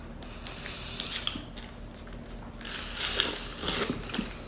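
Plastic wrapper of a cheek swab crinkling and being torn open by hand, in two bursts of rustling about a second long each.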